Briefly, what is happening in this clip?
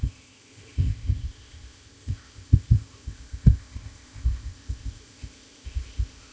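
Xbox 360 cooling fan on 12 volts, switched on with a click.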